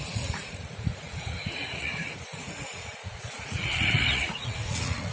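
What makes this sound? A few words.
footsteps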